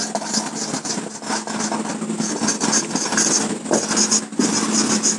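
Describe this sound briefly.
Marker pen scratching and squeaking on a whiteboard as words are written, in short bursts separated by brief pauses, with a few sharp clicks. A faint steady hum runs underneath.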